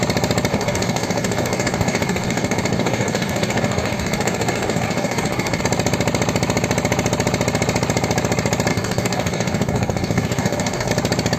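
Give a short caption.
Old Petter stationary engine running steadily with a rapid, even thudding beat as it drives a belt-driven water pump.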